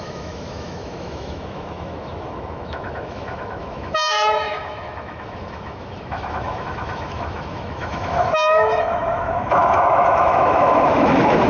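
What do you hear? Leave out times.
Vietnam Railways passenger carriages roll past close by with a loud, steady rumble of wheels on the rails.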